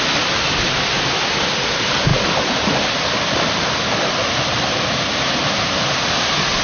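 Waterfall: a steady, even rush of falling water, with one small knock about two seconds in.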